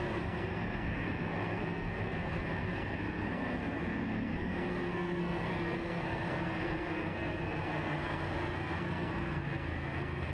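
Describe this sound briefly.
A vehicle's engine running steadily while driving, with road and wind noise, its pitch shifting slightly as the speed changes, carrying on as the vehicle enters a rock tunnel.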